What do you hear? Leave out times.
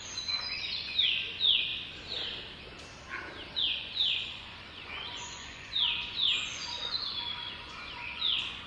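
Several songbirds chirping and singing together.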